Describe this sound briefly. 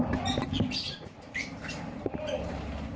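African lovebirds chirping in many short, high calls.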